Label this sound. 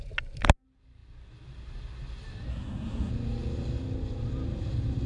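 boat engine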